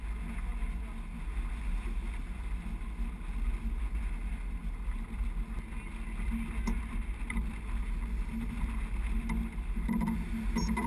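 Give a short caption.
Water rushing along a sailing yacht's hull as it heels under sail, with wind buffeting the microphone as a steady low rumble.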